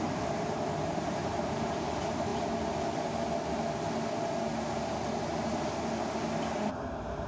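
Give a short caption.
Passenger train coaches rolling along a station platform, a steady rumble and hiss of the moving train.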